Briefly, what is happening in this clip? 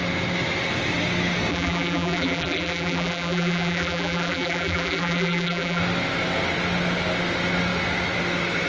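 Makino MAG3.EX five-axis horizontal machining centre running: a steady mechanical hum, pulsing slightly, with a faint high whine over it.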